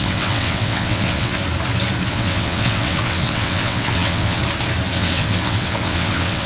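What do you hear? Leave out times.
Sliced pork frying in a wok of hot oil, a steady dense sizzle over a low rumble.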